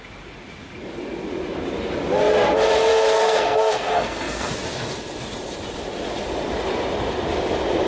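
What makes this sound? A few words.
steam train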